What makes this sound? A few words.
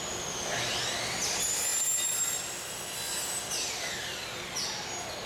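factory machinery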